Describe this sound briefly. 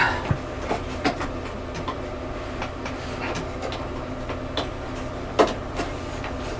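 Irregular clicks, snaps and rustles of plastic power connectors and cables being unplugged and pulled out inside a Dell Dimension 9200 desktop case while its old power supply is removed.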